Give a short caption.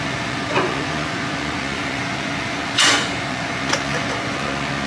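Workshop tool sounds.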